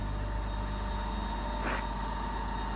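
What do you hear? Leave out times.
O&K F156 motor grader's diesel engine running steadily at low speed, with a thin high whine above it that wavers slightly in pitch.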